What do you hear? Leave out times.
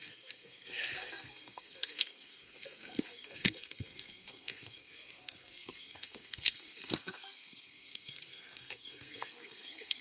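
Irregular sharp clicks and knocks from safety gear, rope and hands while crossing a treetop ropes-course obstacle, over a steady high hiss.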